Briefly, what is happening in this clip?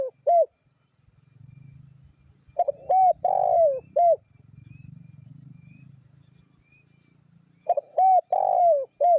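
Spotted dove (tekukur) calling.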